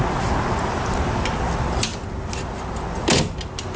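Steady background rumble, with a light click about two seconds in and a sharper knock near the end as the aluminium bars of a horse trailer's drop-down window are handled.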